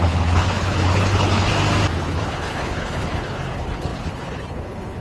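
City street traffic: cars and trucks driving past, with engine and tyre noise. A heavy low engine rumble for the first two seconds cuts off suddenly, leaving a quieter steady traffic hiss.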